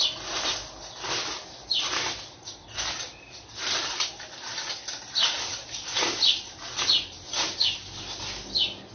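Rake scraping over bare dry dirt in repeated pulling strokes, roughly one a second, with short high chirps now and then between the strokes.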